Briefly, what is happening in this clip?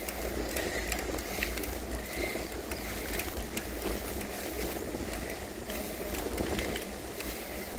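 A bicycle rolling along an asphalt road: a steady rush of wind on the microphone with tyre noise.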